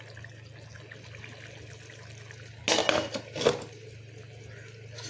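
Fish curry simmering in a pot on the stove, a steady bubbling hiss over a low hum, with two brief loud clatters of cookware about three seconds in.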